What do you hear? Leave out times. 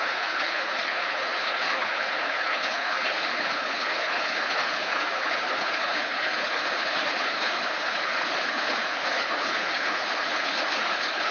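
Crop Power multi-crop thresher running while threshing maize: a loud, steady, even mechanical noise with no breaks.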